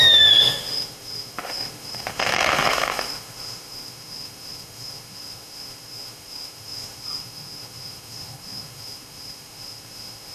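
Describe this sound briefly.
Fireworks exploding in clusters of loud bangs and crackles.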